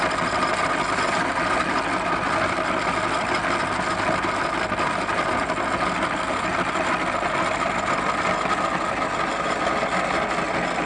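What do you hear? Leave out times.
Motor-driven metal meat grinder running steadily while grinding bread.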